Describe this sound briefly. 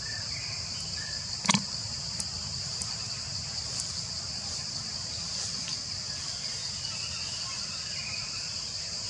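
Steady high-pitched insect drone of a forest insect chorus.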